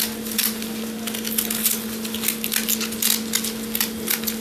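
A turning knife paring the fibrous green skin off an artichoke's base and stem: a run of short, crisp cutting clicks at an irregular pace, over a steady low hum.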